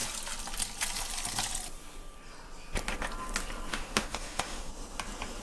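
Rapid clicking and clatter of kitchenware as a spatula scrapes cooked cubed chicken from a pan into a plastic colander, then the drained chicken is tipped from the colander into a bowl. There is a short lull a little before halfway.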